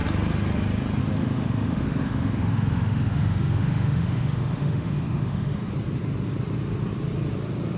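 An engine running steadily, a low hum that barely changes, with a thin, steady high-pitched tone over it.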